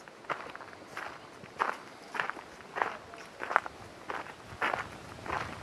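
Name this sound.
footsteps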